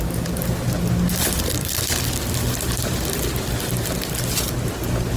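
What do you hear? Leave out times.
Slime being stretched by hand, mostly very faint with a few soft clicks.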